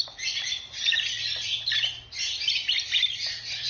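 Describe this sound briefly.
Lovebirds chattering: a rapid, almost unbroken stream of shrill chirps and squawks, with only brief pauses.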